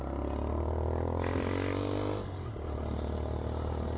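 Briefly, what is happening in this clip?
Motorcycle engine running under way.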